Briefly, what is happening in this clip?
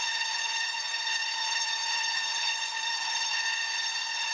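Full-bridge dual-resonant solid-state Tesla coil (DRSSTC) firing arcs in interrupter mode: the spark discharges give a steady, buzzy tone held at one pitch.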